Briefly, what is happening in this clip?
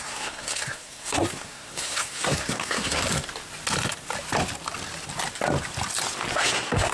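Split birch firewood logs being stacked onto a loaded sled, wood knocking and clattering against wood at irregular intervals, with rustling of the fabric sled bag.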